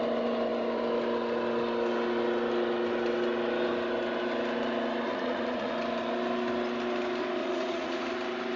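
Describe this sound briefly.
A model locomotive's DCC sound decoder playing a diesel engine running.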